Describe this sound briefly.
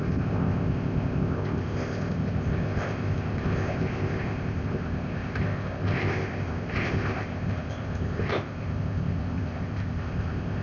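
Interior running noise of a VDL Citea 12 m city bus driving between stops: a steady rumble with a few short knocks and rattles along the way.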